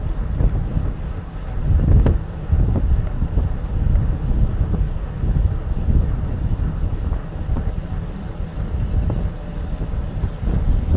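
Wind buffeting the microphone of a bicycle-mounted camera moving at about 25 mph: a steady low rumble that swells and dips, with a few sharp clicks about two seconds in and near the end.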